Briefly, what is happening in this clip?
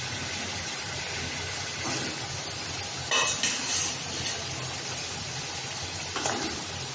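Metal spoon clinking and scraping against a large metal cooking pot as boiled chickpeas are stirred into frying masala, over a faint steady sizzle.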